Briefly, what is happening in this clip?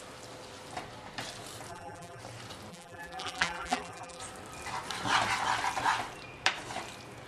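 Wooden spatula stirring and tossing spaghetti through tomato sauce in a nonstick pan, with a low sizzle from the hot pan underneath.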